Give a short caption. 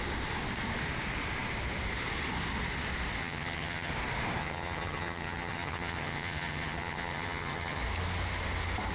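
City street traffic with a transit bus's engine running as the bus drives past and pulls away, a steady low rumble under the road noise. A couple of short sharp knocks come in the later part.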